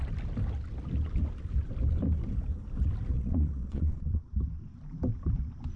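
Water sloshing against a fishing kayak's hull as it moves, over a low rumble, with a few dull knocks a second or more apart.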